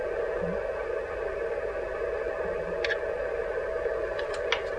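Low steady hum with one faint constant tone, and a few soft, light clicks in the second half.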